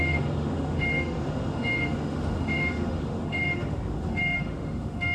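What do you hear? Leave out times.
Electric roll-up shutter opening.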